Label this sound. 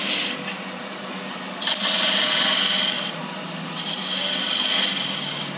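wood lathe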